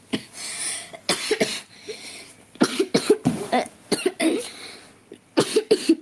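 A person coughing repeatedly in short, sharp coughs, bunched in several bouts, with a quick cluster near the end.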